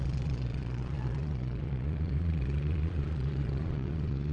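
Lawn mower engine running steadily at a constant speed.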